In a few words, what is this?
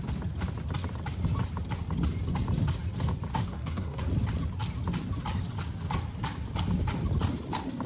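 horse hooves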